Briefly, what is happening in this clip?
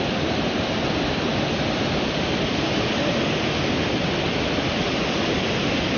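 Small mountain-stream waterfall pouring into a plunge pool close by: a steady, even rush of falling water.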